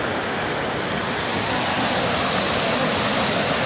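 Fountain water jets splashing into a basin: a steady rushing of falling water that grows louder about one and a half seconds in.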